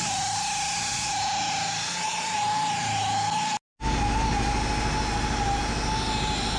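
Electric polisher running with a steady high whine, rising to speed at the start and wavering slightly in pitch as it is pressed against the work. The sound drops out for a moment about three and a half seconds in, then carries on.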